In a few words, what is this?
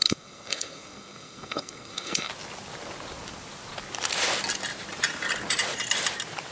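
lighter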